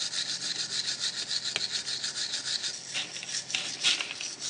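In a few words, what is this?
wire brush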